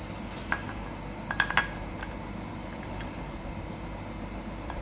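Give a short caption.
Scattered clicks, taps and rustles of hands handling an aluminium flashlight, its tail cap and its plastic packaging, over a steady high-pitched insect chirring, like crickets.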